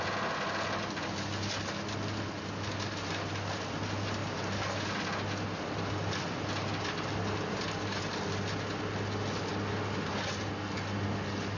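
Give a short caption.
Tractor-driven RotoGrind tub grinder running under load, shredding branches and green waste. A steady engine-and-mill drone with a constant crackle and clatter of wood being broken up.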